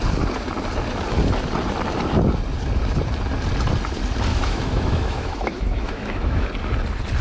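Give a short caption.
Wind rushing over the microphone while a mountain bike rides fast along a trail, with frequent bumps and rattles over rough ground.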